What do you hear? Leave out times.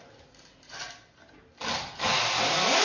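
An electric power tool's motor running briefly and stopping, a short burst.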